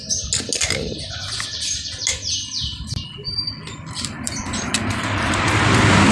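Small clicks and knocks from handling an angle grinder's housing and setting a screwdriver into the screw in its rear end cap, with one sharp click about two seconds in. Birds chirp in the background, and a broad rushing noise swells toward the end.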